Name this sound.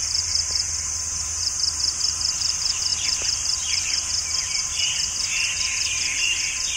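insects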